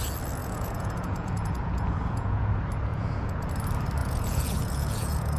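Fishing reel being cranked to bring in a hooked trout, with a fast run of fine gear clicks, over a steady low rumble.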